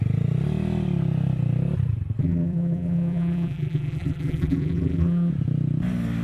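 Dirt bike engine revving as the bike rides past, its pitch rising and falling with the throttle, with a short drop in revs about two seconds in.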